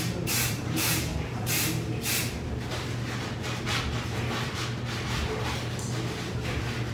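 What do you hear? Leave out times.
Aerosol spray-paint can spraying a frosted-glass base coat onto a window pane in short bursts of hiss.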